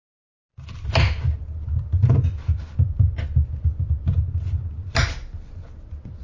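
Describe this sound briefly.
Kitchen knife slicing through apples and striking a wooden cutting board: six sharp crunching cuts, irregularly spaced, with quieter scraping and handling between them.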